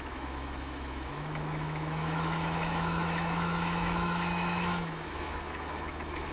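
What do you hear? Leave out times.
Toyota Altezza's 1G-FE straight-six through an Apexi aftermarket exhaust, heard from the rear bumper.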